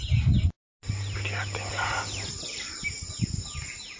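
Birds calling: many short downward-sliding chirps, several a second and overlapping, over a low background rumble. The sound cuts out completely for a moment just under a second in.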